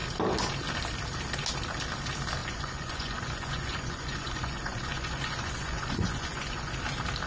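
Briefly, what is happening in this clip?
Food cooking in a pan on the stove: a steady hiss, with a few knocks of utensils against the pan.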